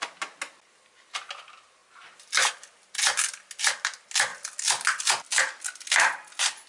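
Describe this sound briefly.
Tap water running over bean sprouts in a metal strainer as they are rinsed.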